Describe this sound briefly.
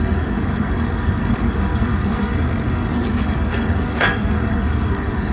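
Pork and corn soup bubbling steadily at a simmer in a pot, with three sharp clinks spread through it as a ladle touches the pot.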